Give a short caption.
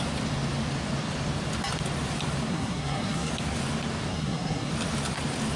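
A few light metallic clicks as a large wheel-type tube cutter is fitted and tightened around 6-inch copper rigid transmission line, over a steady low mechanical hum.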